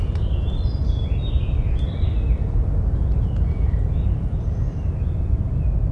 Panovec, Nova Gorica, Slovenija - Tih dan po dežju ob trim stezi v Panovcu
Surprisingly quiet take, some water drops close to the end, birds chirping.
Recorded with H5n + AKG C568 B